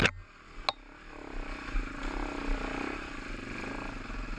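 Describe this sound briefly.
Enduro dirt-bike engine revving up and falling back over and over as it is ridden over rough ground, with clattering and scraping from the bike and trail.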